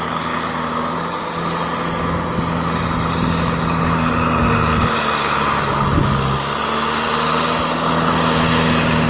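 Kubota M6040SU tractor's four-cylinder diesel engine running steadily as it pushes a front blade and pulls a rotary tiller through paddy mud. It grows louder across the clip, with a single knock about two-thirds of the way through.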